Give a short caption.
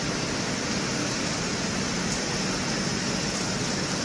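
Steady rushing noise of jet dyeing machines running on a dye-house floor, their pumps circulating the dye liquor, with a faint low mechanical hum beneath.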